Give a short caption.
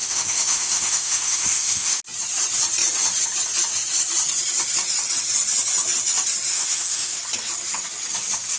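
Eggplant slices shallow-frying in oil in a steel kadhai: a steady hiss of sizzling, with a few clicks and scrapes of a metal spatula turning the slices.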